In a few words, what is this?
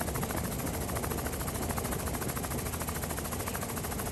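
helicopter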